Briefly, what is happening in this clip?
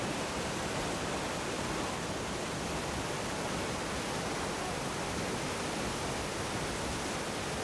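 Large waterfall in heavy flow plunging into its pool: a steady, even rush of falling water.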